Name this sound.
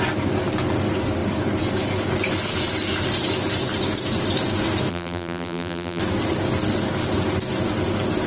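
frying fish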